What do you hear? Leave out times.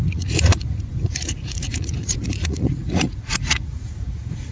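Lego bricks clicking and snapping as a small black Lego ship model is pulled apart by hand: a string of small plastic clicks.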